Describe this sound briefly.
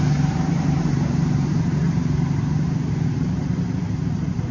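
A steady low drone like an engine running.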